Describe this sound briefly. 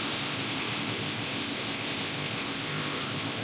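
Homemade brass single-cylinder model steam engine with a large flywheel running on compressed air fed through a plastic hose: a steady hiss of air exhausting from the cylinder, with a steady low hum underneath.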